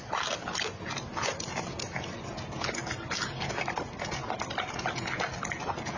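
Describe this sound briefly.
Chocolate Labrador retriever chewing and crunching a raw meal, with wet mouth sounds and many quick irregular clicks as its teeth and muzzle knock against a glass plate, over a steady low hum.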